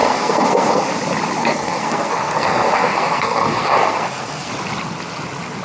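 Shallow seawater sloshing and splashing as a big snapper is dipped and swished through the wash at the water's edge, with small waves lapping. A few small sharp splashes stand out around the middle, and it grows quieter over the last two seconds.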